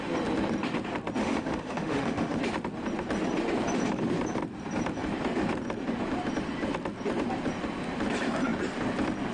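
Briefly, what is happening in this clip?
Electric train heard from inside the carriage, wheels rumbling and clicking over the rail joints.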